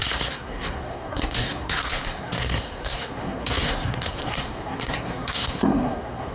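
Poker chips clicking together as a player handles and shuffles them at the table: irregular clusters of sharp clacks.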